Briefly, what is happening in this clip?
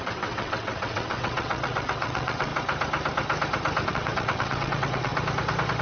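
Tractor diesel engine running.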